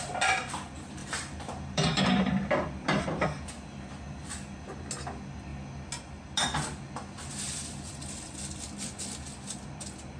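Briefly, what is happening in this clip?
Ceramic plates and cutlery clinking and clattering as plates are set down.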